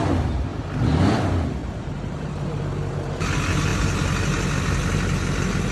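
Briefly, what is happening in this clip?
The 6.6-litre LLY Duramax turbo-diesel V8 of a 2005 Chevrolet Silverado 2500HD idling steadily.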